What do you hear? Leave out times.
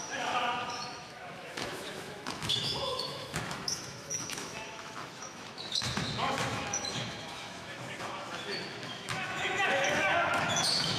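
Basketball game in a gym: a ball bouncing on the hardwood, short high sneaker squeaks and players shouting, echoing in the hall.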